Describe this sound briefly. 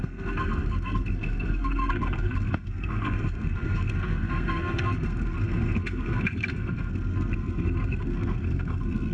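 Fiat Palio rally car's engine heard from inside the cabin, running hard under load through the gears on a gravel stage, with the rumble of tyres and loose stones on the road.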